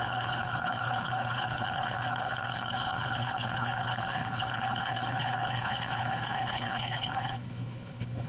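Silver nitrate titrant running from a burette in a thin steady stream into a glass Erlenmeyer flask of chloride solution, a trickle with a ringing, multi-pitched tone. It stops suddenly near the end, when about 5 mL has gone in.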